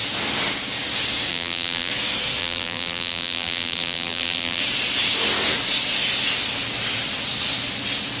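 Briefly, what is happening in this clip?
Steady hiss with a faint low hum underneath, and a few faint clicks.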